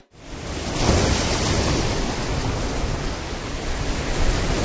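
Steady rushing noise like surf or wind, fading in just after a brief cut to silence near the start.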